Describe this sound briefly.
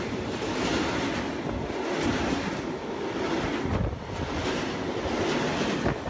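Freight train approaching and passing close by.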